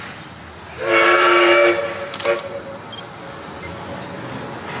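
Steam locomotive's whistle sounding one loud blast of about a second, a chord of several tones, about a second in, as the train approaches.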